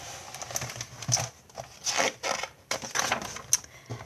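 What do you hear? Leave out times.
Paper pages of a picture book being handled and turned: irregular rustling and crinkling of paper.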